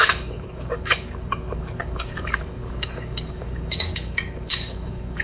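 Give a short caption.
Close-up mouth sounds of a person eating spicy instant noodles.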